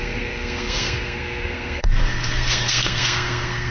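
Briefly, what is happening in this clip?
Steady electrical mains hum.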